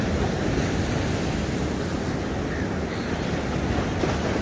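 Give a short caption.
Ocean surf breaking and washing onto a beach in a steady rush, with wind rumbling on the microphone.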